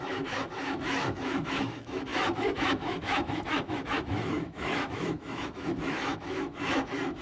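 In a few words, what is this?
rasp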